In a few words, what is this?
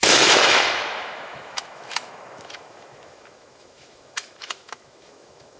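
rifle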